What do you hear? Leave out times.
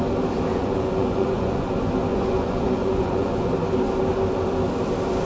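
A steady fan-like hum throughout. Over it, a molybdenum oxide thermite mix with aluminium and magnesium powder burns in a crucible.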